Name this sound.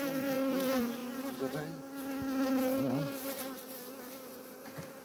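honeybees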